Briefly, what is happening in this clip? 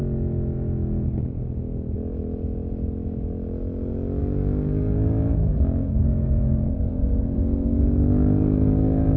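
Yamaha MT-07 parallel-twin engine, fitted with an SC-Project aftermarket exhaust, heard from the rider's seat while riding through curves. The revs climb and fall again and again.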